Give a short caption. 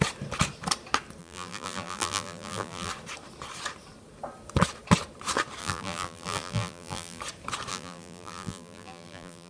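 Plastic spoon stirring glue into slime in a paper bowl.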